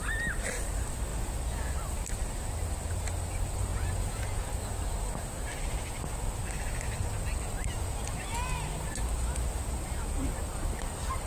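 Wind rumbling on the microphone over an open cricket field, broken by a few short sharp knocks, one of them a cricket bat striking the ball for a single.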